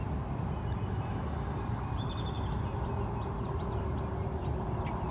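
Outdoor background noise: a steady low rumble with a few faint high bird chirps about two seconds in and again a little later.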